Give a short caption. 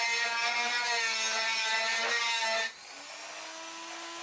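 1990s Dremel rotary tool with a small grinding bit grinding into the bolt holes of a metal lathe mounting plate, squaring off the tapered bottoms of the countersinks. Its high motor whine sags and rises in pitch as it bites and eases off.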